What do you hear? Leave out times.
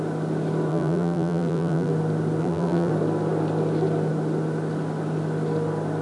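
A steady, low motor drone, like an engine running at a constant speed.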